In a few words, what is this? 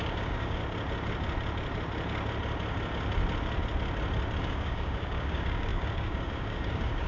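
diesel truck engine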